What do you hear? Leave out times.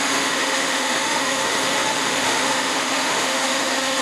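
SIP Hydroptic 8 jig borer running, its boring bar cutting an oversize bore in a cast-iron AMC/Jeep 258 engine block cylinder.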